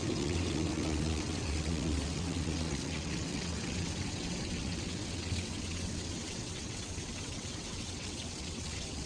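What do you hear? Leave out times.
Row of small ground-level jet fountains splashing down into a shallow pool: a steady hiss of falling water.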